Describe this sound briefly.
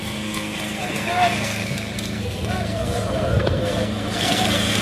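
Indistinct chatter of several people in the background over a steady low engine hum.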